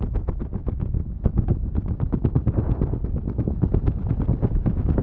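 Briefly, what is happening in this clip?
Wind buffeting the camera's microphone in flight: a loud, rapid, irregular fluttering rumble.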